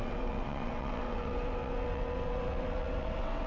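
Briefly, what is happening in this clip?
BMW E30 Spec race car's straight-six engine at high revs under full throttle, heard from inside the cockpit, its pitch climbing slowly as the car gathers speed.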